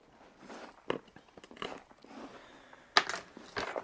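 Packing tape on a cardboard shipping box being slit open, with faint crackling and scraping and a few sharp clicks, the loudest about three seconds in.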